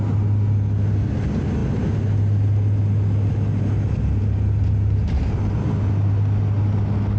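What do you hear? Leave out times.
Cabin sound of a Bombardier Q400's Pratt & Whitney PW150A turboprops with their six-blade propellers, a steady low drone over a dense rumble.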